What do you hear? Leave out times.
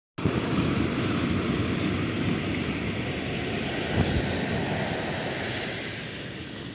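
Ocean surf breaking and foam washing around, with wind rumbling on the microphone.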